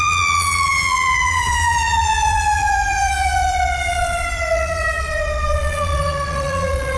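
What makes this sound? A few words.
siren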